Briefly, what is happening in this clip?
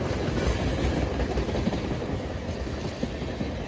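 Freight train passing close.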